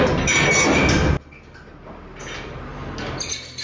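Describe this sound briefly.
Steel barrel bolt and padlock on a metal grille gate being handled.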